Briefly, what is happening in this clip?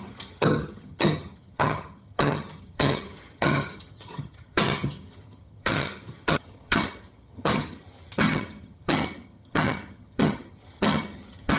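Broad hatchet chopping the edge of a wooden barrel head on a chopping block, trimming it round.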